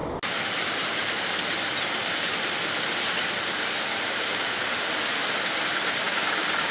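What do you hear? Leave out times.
Long, deep metro escalator running, a steady mechanical rumble and rush.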